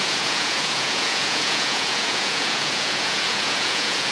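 Rainwater gushing heavily from roof drain outlets in several falling streams and splashing onto concrete and paving below: a steady, even roar.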